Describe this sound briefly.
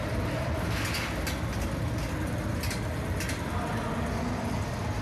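Small roller coaster running along its steel track, a steady rumble heard from aboard.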